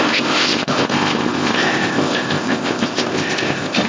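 Footfalls of a pack of distance runners on a park path, a continuous patter of many feet.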